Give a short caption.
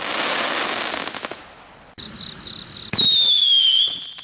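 Aerial firework barrage going off.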